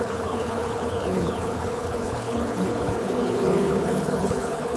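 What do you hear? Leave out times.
A swarm of bees buzzing: a dense, steady hum of many wingbeats whose pitches overlap and shift.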